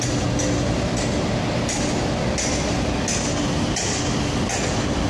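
Sharp ticks repeating evenly, about three every two seconds, over a steady low hum.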